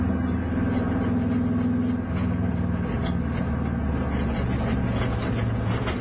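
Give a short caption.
Subaru-engined Mk1 Golf GTI running hard, heard from inside the cabin.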